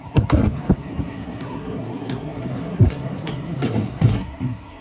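Printing press machinery running with a steady hum. Irregular mechanical clunks and clicks sound over it, several in the first second, one about three seconds in and a cluster near four seconds.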